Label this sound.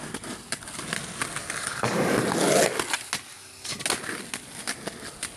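skateboard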